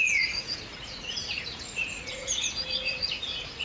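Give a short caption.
Birdsong.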